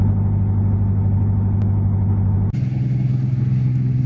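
Heavy armoured vehicle's engine running with a steady low drone. About two and a half seconds in, the sound cuts and the drone runs higher for two seconds. After a brief dropout it returns to the lower pitch.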